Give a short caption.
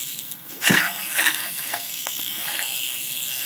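A rattlesnake rattling its tail in a steady high buzz: the defensive warning rattle of a disturbed snake.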